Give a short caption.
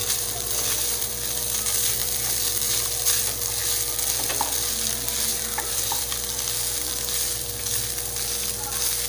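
Shredded chicken frying in a pan with a steady sizzle while a wooden spatula stirs and scrapes through it, with scattered light ticks of the spatula against the pan.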